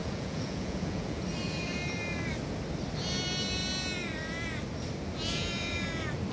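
Calico cat meowing three times, drawn-out calls that fall in pitch at the end: a hungry cat asking for food. A steady low rumble of background noise runs underneath.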